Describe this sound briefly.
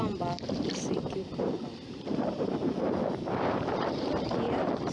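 Sea water surging and washing over the shore at low tide, with wind on the microphone.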